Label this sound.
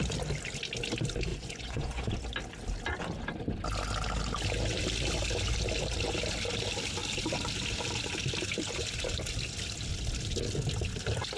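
hand tools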